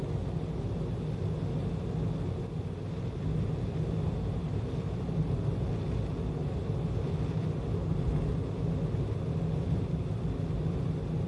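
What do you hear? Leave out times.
Steady low rumble of tyre and engine noise from a car cruising on an expressway.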